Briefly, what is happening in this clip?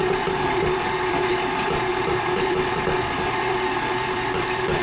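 KitchenAid Artisan stand mixer running with a steady motor hum and whine, its beater turning in the steel bowl. Scattered light knocks come as chunks of boiled potato are tipped from a pot into the bowl.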